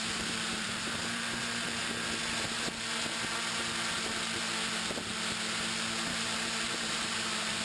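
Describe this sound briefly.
Multirotor drone's electric motors and propellers running with a steady buzzing whine whose pitch wavers slightly as it holds and adjusts its flight.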